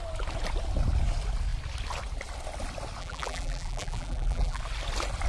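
Wind rumbling on the microphone, with scattered small splashes of water as people wade through a shallow pond hauling a fishing net.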